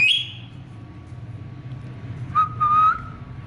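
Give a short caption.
Indian ringneck parakeet whistling.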